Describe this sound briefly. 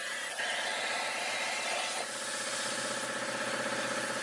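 Air plasma cutter (Eastwood Versa-Cut 40) on a CNC table: a steady hiss of air.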